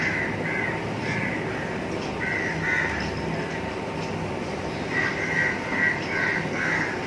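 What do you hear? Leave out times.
Birds calling in clusters of short, repeated calls over a steady background hum.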